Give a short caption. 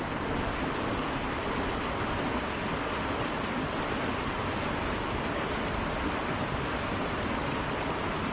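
River water rushing and churning over rock rapids, a steady, unbroken rush.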